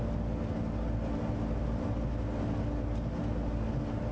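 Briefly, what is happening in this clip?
Steady machine hum at a constant pitch over a low rumble, unchanging throughout.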